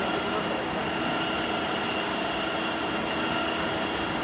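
Vertical turret lathe running while machining an aluminium workpiece: a steady mechanical noise with a high, steady whine through it.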